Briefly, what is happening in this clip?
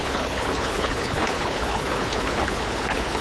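Steady rain: an even hiss with scattered drop ticks.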